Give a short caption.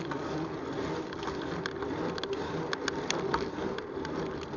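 Bicycle riding on pavement, heard from a camera mounted on the bike: steady tyre and wind noise with a hum that wavers in pitch, and scattered clicks and rattles from bumps in the road.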